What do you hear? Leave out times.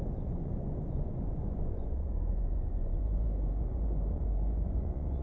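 A car driving.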